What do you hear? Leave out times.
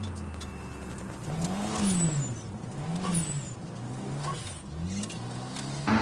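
Turbocharged Honda Odyssey minivan engine heard from inside the cabin on a circuit lap.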